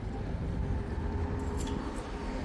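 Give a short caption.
City street traffic: car engines running at low speed over a steady low rumble, with a few light clicks.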